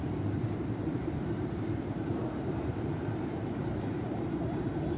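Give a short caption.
A steady low rumble of city traffic, with a few faint, brief high tones.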